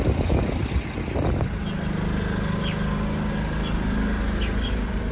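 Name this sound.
birds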